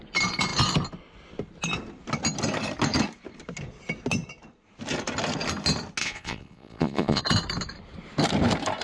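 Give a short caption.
Glass bottles, plastic bottles and cans knocking and clinking against each other as they are rummaged through and lifted out of a plastic curbside recycling bin. The clatter comes in irregular bursts with short pauses between handfuls.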